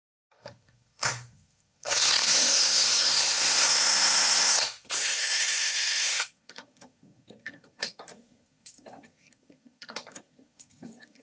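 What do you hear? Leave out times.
Power driver with a socket on an extension spinning out the bolts of an OMC stern drive lower unit's bearing retainer.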